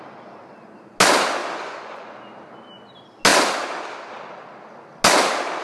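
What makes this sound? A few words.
pistol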